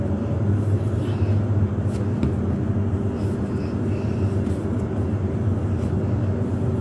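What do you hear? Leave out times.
A steady low mechanical hum, with faint thuds and rubbing from a large ball of yeasted binangkal dough being kneaded by hand on a floured counter.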